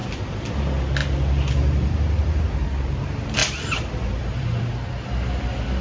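A low, steady motor rumble with several light metallic clicks and clinks; the sharpest clink comes about three and a half seconds in.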